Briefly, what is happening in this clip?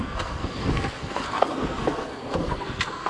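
Wind buffeting the action-camera microphone in gusts, with water splashing and lapping from paddle strokes on a stand-up paddleboard.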